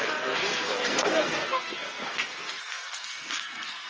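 Indistinct voices of people talking in the open air, dying down after about two and a half seconds. Two sharp clicks come about a second in and about two and a half seconds in, the first the loudest moment.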